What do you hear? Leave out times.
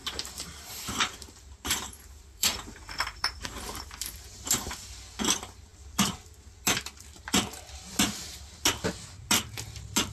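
Metal head of a long-handled pick striking dry, stony ground again and again, each blow a sharp crunch and clink of stones.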